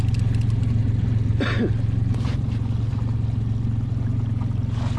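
Boat's outboard motor running steadily, a low even hum. About one and a half seconds in comes a short vocal sound.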